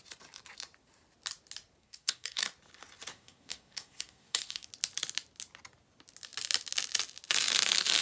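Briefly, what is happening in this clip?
Adhesive vinyl lettering being rubbed down and peeled by hand on a wooden sign: irregular scratchy rubbing and ripping sounds.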